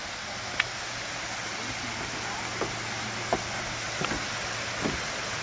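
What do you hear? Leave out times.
Steady rush of falling water from a small waterfall, a thin cascade spilling down a rock face.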